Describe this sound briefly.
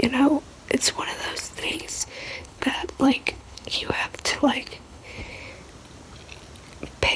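Whispered speech: one person talking softly in a whisper.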